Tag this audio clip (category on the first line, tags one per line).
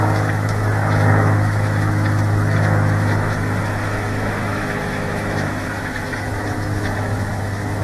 Soundscapes > Nature
soundscape
raspberry-pi
field-recording
Dendrophone
weather-data
phenological-recording
data-to-sound
sound-installation
natural-soundscape
modified-soundscape
alice-holt-forest
artistic-intervention
nature